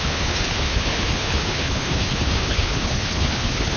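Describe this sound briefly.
Steady outdoor background noise: wind buffeting the microphone as a low rumble, with a faint, thin, steady high whine above it.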